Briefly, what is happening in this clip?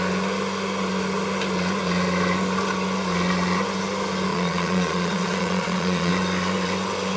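JCB 3DX backhoe loader's diesel engine running steadily, a constant drone with no change in pitch.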